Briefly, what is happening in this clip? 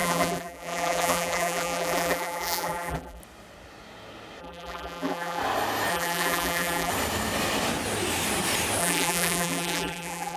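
Electric passenger trains running through a station at speed, in a string of separate passes: each swells as the train approaches and passes, with steady tones over the rail rumble, and the sound breaks off suddenly several times between passes.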